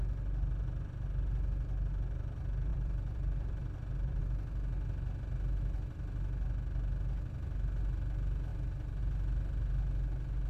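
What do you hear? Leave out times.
Highway coach's diesel engine idling while the bus stands still, a steady low rumble heard from inside the passenger cabin.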